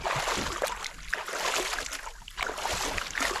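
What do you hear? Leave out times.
Sea water splashing in irregular rushes as a large red fish, a Chinaman fish, is held by the tail and dunked and swished at the boat's side to revive it for release.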